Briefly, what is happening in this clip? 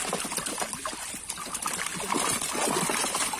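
A netted mass of live fish thrashing and splashing in shallow water, with many quick wet slaps and splatters as hands grab fish out of it. Brief voices now and then.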